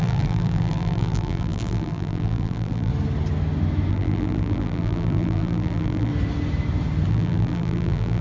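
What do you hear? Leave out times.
An engine idling steadily with a low, even hum.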